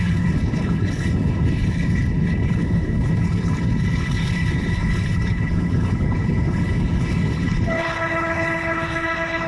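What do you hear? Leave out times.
GRU 20 (GE U20C) diesel-electric locomotive working hard under load, its engine running heavily over wheel and rail clatter, heard close from the leading coach.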